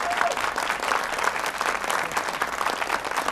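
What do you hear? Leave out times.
Audience applauding steadily.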